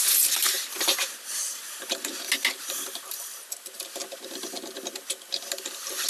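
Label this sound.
paper towel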